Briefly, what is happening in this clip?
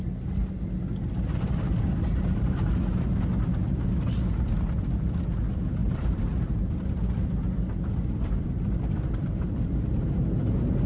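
Loud cabin roar of a Boeing 737-900 airliner during landing, heard from inside the passenger cabin.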